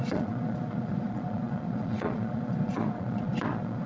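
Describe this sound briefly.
Chef's knife slicing bell peppers on a wooden cutting board.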